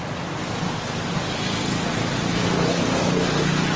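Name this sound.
vehicle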